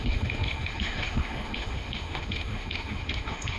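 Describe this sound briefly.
A dog's paws pattering on a gravel forest track as it walks, a quick run of small crunching steps, over a low rumble of movement on the dog-mounted microphone.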